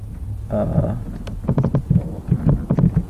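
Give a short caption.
Computer keyboard keystrokes.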